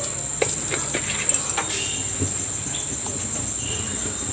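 Mustard seeds in hot oil in a steel kadhai, giving scattered light pops and crackles as they start to splutter, over a steady high-pitched whine.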